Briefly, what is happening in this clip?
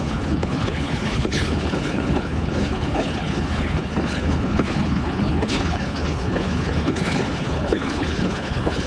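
Passenger coaches of an express train rolling past close by: a loud, steady rumble of wheels on the rails with repeated clacks as the wheelsets cross the rail joints.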